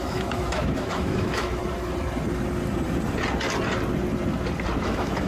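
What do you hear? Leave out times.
Excavator at work.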